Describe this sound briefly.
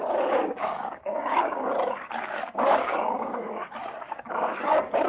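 Dogs growling and barking without pause, sharp barks and snaps breaking through a continuous snarl.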